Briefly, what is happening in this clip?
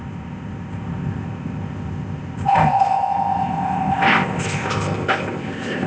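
Otis Xizi traction elevator at a floor stop: a steady low car hum.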